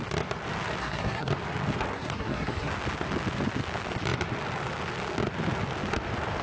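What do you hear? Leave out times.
Daytime aerial fireworks: shells bursting in a dense, unbroken run of bangs, one on top of the next.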